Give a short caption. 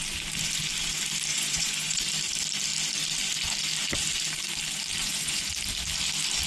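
Semolina-coated mackerel pieces sizzling and crackling in shallow oil in a frying pan, growing slightly louder over time.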